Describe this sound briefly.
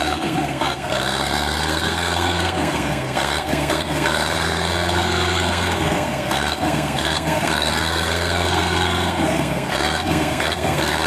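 Belarus tractor's diesel engine working hard against the drag of a trailer piled high with sugarcane in soft mud.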